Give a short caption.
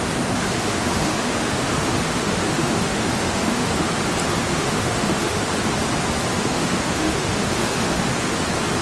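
Steady, even hiss with no birdsong heard.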